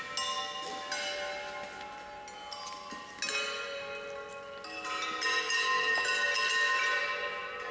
KADOC Chapel, Frederik Lintsstraat, Leuven, Belgium - Celeste Boursier-Mougenot Clinamen installation
Sound installation "Clinamen" by French artist Celeste Boursier-Mougenot in the chapel of KADOC research centre. The installation was part of the program for the Hear Here festival.